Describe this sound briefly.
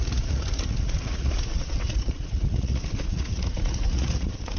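Mountain bike descending a rough trail: tyres rumbling and the bike rattling over bumps, with wind buffeting the microphone.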